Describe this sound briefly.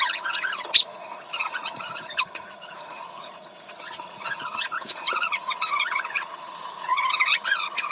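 High-pitched, squeaky girls' voices chattering and squealing in short bursts, too shrill to make out as words.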